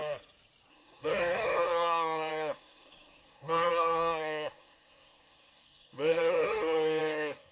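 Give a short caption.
Sheep bleating.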